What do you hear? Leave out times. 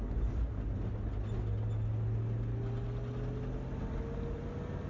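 1972 Dodge D100 pickup's engine and exhaust heard from inside the cab while driving, the engine note climbing in pitch again and again as the truck accelerates through the gears.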